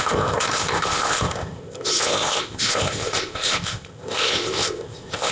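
Pages of a paperback textbook being turned and leafed through: paper rustling in several short bursts with brief pauses between.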